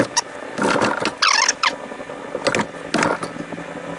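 Perforated metal pizza peel scraping and knocking against the hot stone deck and mouth of a Bertello pizza oven as the pizza is turned and lifted. The sounds come as several short, faint scrapes and clinks, the longest about one and a half seconds in.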